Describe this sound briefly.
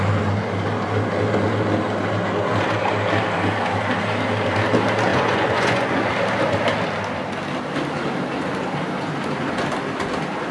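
Model train running on the layout's track.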